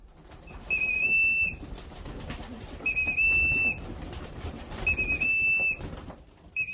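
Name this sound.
whistle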